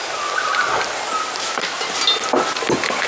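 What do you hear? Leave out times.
Cooking oil poured from a bottle into a metal pan.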